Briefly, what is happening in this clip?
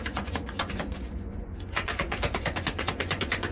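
A deck of cards being shuffled by hand.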